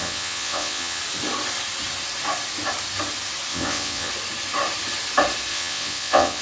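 Bacon and onion sizzling in a frying pan with a steady hiss, while a spoon stirs them, scraping and knocking against the pan every second or so. The loudest knocks come just after the start and twice near the end.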